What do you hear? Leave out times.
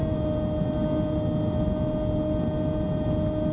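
Motor and propeller of a small unmanned aircraft, heard through its onboard camera.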